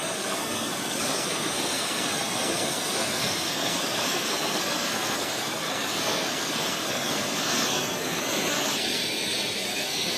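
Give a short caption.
Water gushing out through a concrete sluice gate, a steady loud rush of churning whitewater.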